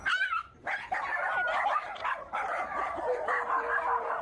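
A dog barking and yipping over and over, with a short break about half a second in.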